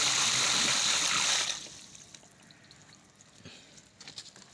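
Rainwater gushing out of the bottom of a PVC downpipe as the water standing in the pipe drains after its valve is opened. The rush cuts off sharply about two seconds in and dies away to faint drips.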